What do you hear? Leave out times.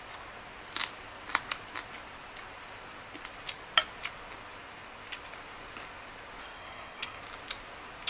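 Close-miked eating sounds: scattered soft clicks and smacks of chewing fried fish and picking at it with the fingers, coming irregularly.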